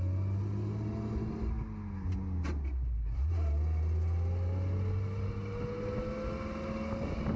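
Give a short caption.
1917 Hudson Super-Six's straight-six engine running under way, heard from the open cockpit.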